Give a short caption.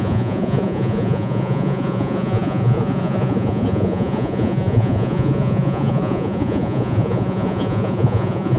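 ATV engine running steadily, a loud, even low drone with no change in pitch.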